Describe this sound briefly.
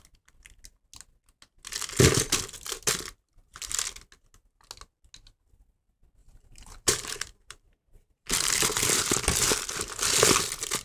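Wrapped candy crinkling as a hand rummages through a plastic bucket of Halloween candy and handles the wrappers, in irregular bursts with short gaps.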